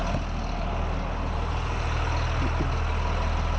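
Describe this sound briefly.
School bus's Cat C7 7.2-litre turbo diesel engine idling steadily.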